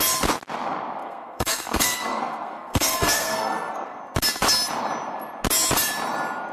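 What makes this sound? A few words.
pistol gunshots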